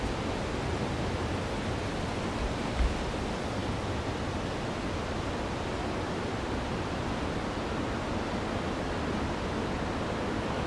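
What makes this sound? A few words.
background noise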